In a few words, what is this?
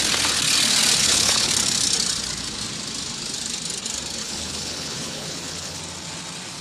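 vehicle engine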